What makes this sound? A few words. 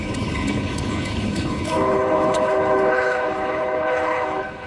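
freight train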